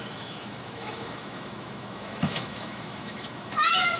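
Mostly quiet, with one soft thud of a soccer ball being kicked on grass about halfway through. Just before the end a high, drawn-out call begins.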